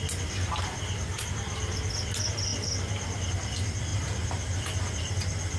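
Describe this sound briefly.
Night chorus of crickets and other insects: a steady high trill runs throughout over a low steady hum.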